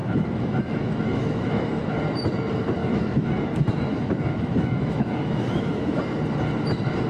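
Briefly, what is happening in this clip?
E26 Cassiopeia sleeper coaches rolling slowly past at a level crossing, pushed from the rear by their EF510 electric locomotive.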